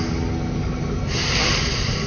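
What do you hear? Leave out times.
A person breathing audibly through the nose or mouth.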